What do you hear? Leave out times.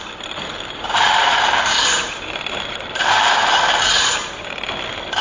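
Automatic band saw blade sharpener grinding a sawmill band saw blade tooth by tooth.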